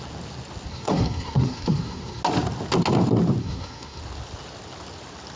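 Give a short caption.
Sharp wooden knocks and cracks as the pole railing of a small wooden hut is struck and wrenched apart, coming in irregular clusters with quieter pauses between.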